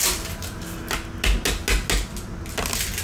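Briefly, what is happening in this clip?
Trading cards and packs being handled on a table: scattered clicks and taps.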